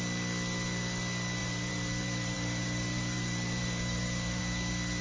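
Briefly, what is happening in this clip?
Steady electrical hum with a faint high whine over low room tone; nothing else happens.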